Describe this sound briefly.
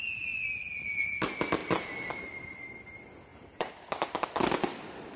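Aerial fireworks.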